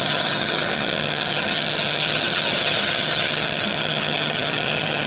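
Steady highway traffic noise, tyres hissing on the road, with one vehicle passing a little louder about two and a half seconds in, over a faint steady hum.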